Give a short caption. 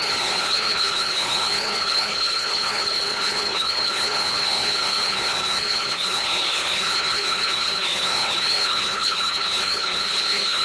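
X550AIOP quadcopter's motors and propellers whining over the analog FPV downlink's audio, under heavy hiss, the pitch wavering as the throttle corrects.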